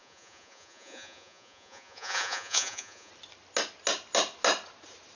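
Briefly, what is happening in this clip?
A short scraping rustle.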